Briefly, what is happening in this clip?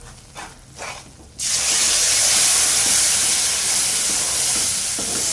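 A wooden spatula scrapes and stirs ghee-roasted moong dal in a kadhai in a few short strokes.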